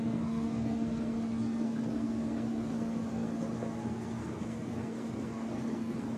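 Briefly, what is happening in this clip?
Large aquarium's water pump running, a steady low hum over an even hiss of moving water.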